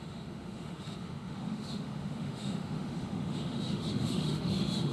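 Low rumble of an approaching diesel locomotive, growing gradually louder, with birds chirping over it.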